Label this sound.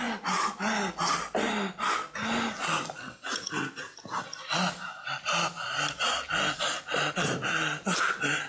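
human breathing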